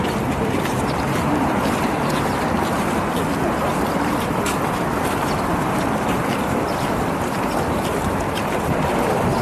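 Steady outdoor street noise while walking, with faint footsteps on stone paving.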